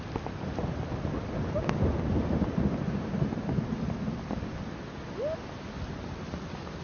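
Steady rain with a low rumble underneath, and a couple of brief squeaks.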